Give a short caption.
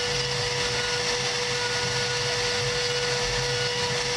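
CNC router spindle running with a steady whine while its bit engraves a rose outline into 3 mm cardboard, with a fainter higher tone that comes and goes.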